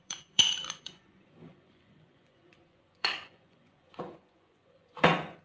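Metal spoon against a plate while spreading yogurt over raw beef: two short ringing clinks in the first second, then three scraping strokes about a second apart.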